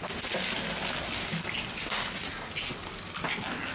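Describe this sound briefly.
Irregular crunches and small clicks of carrot mango quinoa puffs being chewed and handled from their snack tub.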